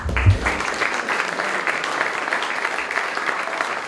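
A small audience applauding steadily, starting with a low thump just as the clapping begins.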